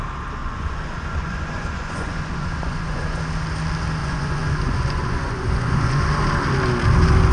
Soundscapes > Indoors
Hockey players at Pakuashipi arena
Recorded in Pakuahsipi, QC, Canada Winter 2020. With stereo recorder Sony PCM D50 <3.
ice, quebec, sport